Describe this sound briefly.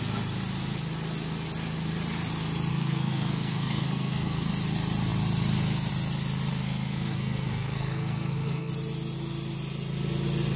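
Commercial walk-behind lawn mower engine running steadily under mowing load, with a slight rise and fall in pitch.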